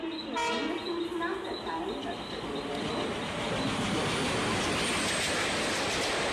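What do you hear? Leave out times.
Diesel-hauled express train running through the station at speed without stopping.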